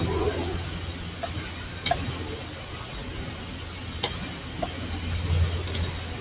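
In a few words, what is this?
clicks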